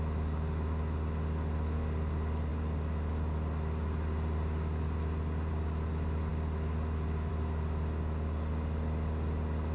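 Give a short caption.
Cessna 172 Skyhawk's piston engine and propeller droning steadily in flight, heard inside the cabin.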